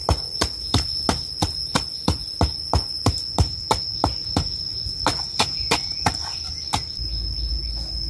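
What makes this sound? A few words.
mortar and pestle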